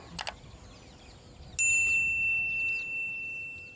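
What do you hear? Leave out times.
Two sharp clicks.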